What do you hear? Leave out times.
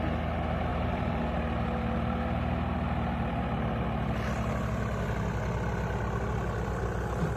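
Swaraj 744 FE tractor's three-cylinder diesel engine running hard under heavy load as it pulls a loaded trailer stuck in mud.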